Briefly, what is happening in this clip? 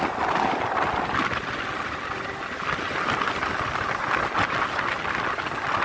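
A Mumbai suburban local electric train running at speed, with continuous running noise and wind rushing past.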